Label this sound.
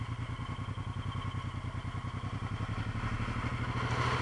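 vehicle engine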